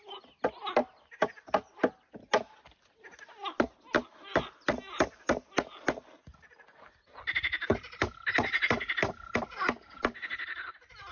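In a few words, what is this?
hammer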